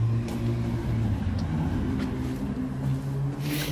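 A low engine hum, wavering in pitch, with a short hiss near the end.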